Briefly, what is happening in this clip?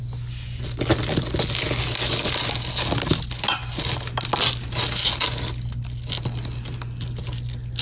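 Jewelry and its packaging being handled.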